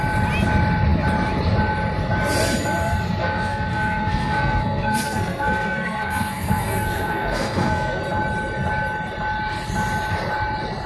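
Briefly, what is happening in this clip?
Freight train of covered hopper wagons rolling past.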